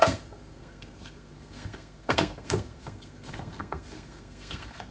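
Light clicks and knocks of hands handling a food processor's plastic bowl and lid while its motor is off: one sharp click just after the start, then a few more about two and a half seconds in.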